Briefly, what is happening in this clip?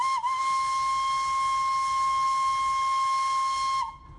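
Darjeeling Himalayan Railway toy-train steam locomotive's whistle blowing one long, steady high note.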